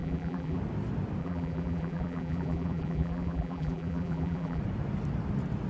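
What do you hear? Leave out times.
Steady low rush of wind and breaking ocean surf.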